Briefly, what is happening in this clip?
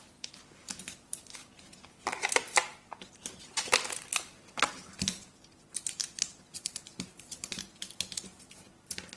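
Paper and card being handled on a cutting mat: irregular rustling, crinkling and small taps as adhesive backing is peeled off and a paper layer is pressed down onto a card base.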